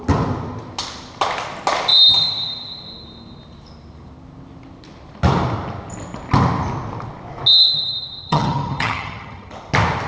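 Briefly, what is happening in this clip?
Volleyball being played in a gym: a string of sharp, echoing hits of hands and forearms on the ball, about a dozen in all.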